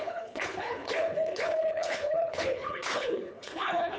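A room of people clapping in unison, about two claps a second, under a voice singing long held notes.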